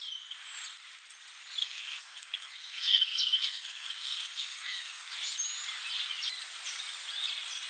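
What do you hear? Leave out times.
Small birds chirping and calling in the background: many short, high chirps, over a steady hiss.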